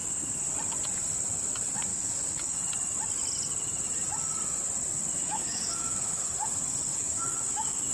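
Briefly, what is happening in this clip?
A steady, high-pitched drone of insects.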